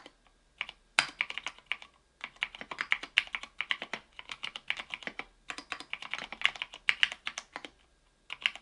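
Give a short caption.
Typing on a mechanical keyboard with lubed Cherry MX Brown tactile switches (45 g) in an aluminium plate, with OSA keycaps.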